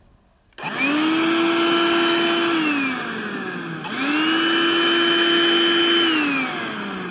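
Battery-powered 18-volt vacuum cleaner switched on about half a second in, its motor whining up to a steady pitch, then switched off and winding down in falling pitch. It is switched on again with a click midway, runs steadily, and winds down once more near the end.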